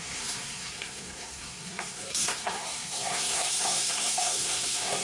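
Freshly added onion, capsicum and green chilli pieces sizzling in hot oil in a wok on a high flame while a metal slotted spoon stirs them. The sizzle gets stronger about halfway, with a sharp click about two and a half seconds in.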